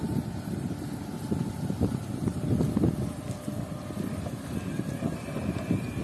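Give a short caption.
Wind buffeting the microphone by the sea: a steady, gusty low rumble.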